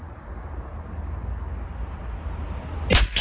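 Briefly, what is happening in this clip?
Bolt of a CZ 457 bolt-action .22 LR rifle being worked between shots.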